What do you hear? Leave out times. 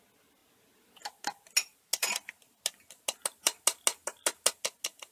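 Metal spoon clinking against a ceramic mug and small glass cups while mug-cake batter is mixed.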